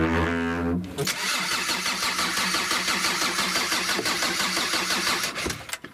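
Diesel engine being started on its starter after the glow plugs have been heated. An even tone for about the first second gives way to a steady rapid clatter, which stops near the end.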